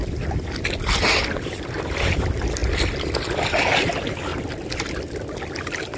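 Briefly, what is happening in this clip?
Wind on the microphone and water sloshing around a small boat.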